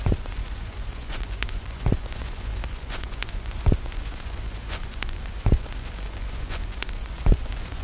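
Crackling static: a steady low hum and hiss with about a dozen sharp pops scattered unevenly through it, in the manner of old record or film surface noise.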